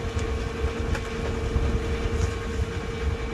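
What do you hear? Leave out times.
Farm seeding rig running steadily: a constant hum over a low rumble, with a few faint ticks.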